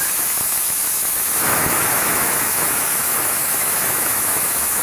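Onion paste sizzling as it fries in hot oil with whole spices, being stirred with a metal spoon; the sizzle swells for a moment about two seconds in.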